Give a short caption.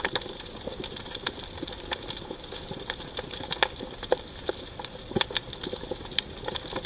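Underwater reef ambience: a constant scatter of irregular sharp clicks and crackles over a faint steady hiss.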